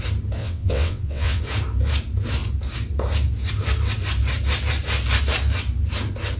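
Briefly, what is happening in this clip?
Badger hair shaving brush rubbing sandalwood glycerin soap lather onto the face, a faint soft scrubbing in quick repeated strokes.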